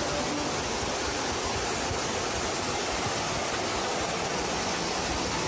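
Steady rush of a tall waterfall, its water falling onto rock, mixed with shallow water running over stones.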